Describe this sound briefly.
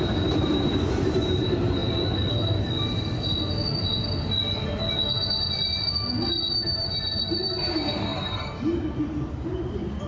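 Electric commuter train pulling into a station platform: a steady rumble of wheels on the rails.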